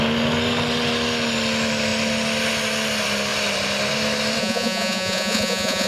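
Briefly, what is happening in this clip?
Super stock pulling tractor's turbocharged diesel engine running steadily while hooked to the weight-transfer sled.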